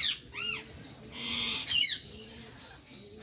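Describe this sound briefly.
Birds calling.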